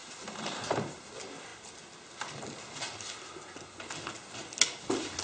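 Bible pages being turned by hand: scattered soft paper rustles and a few light clicks.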